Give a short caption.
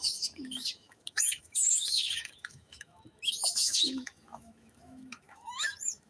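Young macaques squealing around a feeding bowl.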